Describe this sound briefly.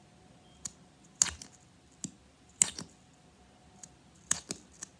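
e.l.f. lip gloss wand repeatedly pulled out of its tube and pushed back in, each closing giving a sharp click.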